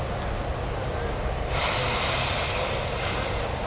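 Hot-air balloon propane burner firing into the envelope in one blast of about two seconds, a loud hiss that starts about two seconds in and stops shortly before the end.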